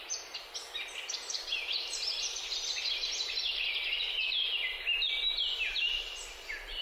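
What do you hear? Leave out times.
Songbirds singing together in a dense chorus of overlapping chirps and trills, swelling and fading in waves.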